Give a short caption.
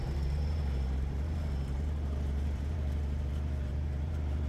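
Heavy truck engine running steadily, heard inside the cab while driving.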